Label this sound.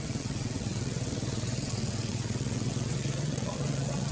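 engine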